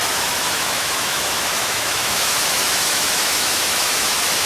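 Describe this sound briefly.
Steady hiss of heavy rain.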